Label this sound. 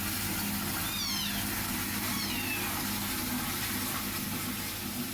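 kitten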